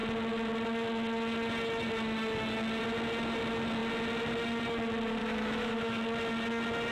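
Small 250 mm quadcopter's electric motors and propellers running steadily in hover, heard from the onboard camera as a loud, even buzzing whine with a strong steady pitch. The pitch wavers slightly about five seconds in.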